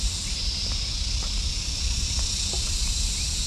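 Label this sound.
insects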